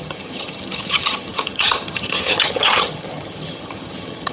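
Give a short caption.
Clear plastic shrink wrap and a sealed plastic pouch being peeled and torn off a phone's retail box, crinkling and crackling in irregular bursts with pauses between.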